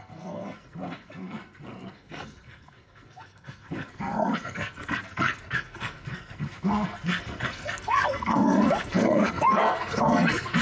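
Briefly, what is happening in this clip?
Golden retrievers barking.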